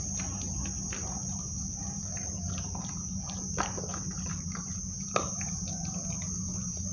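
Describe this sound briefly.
Crickets chirring in a steady, high-pitched drone, with a low hum underneath. Now and then a short sharp click or crunch from a pit bull puppy chewing raw meaty food from its steel bowl.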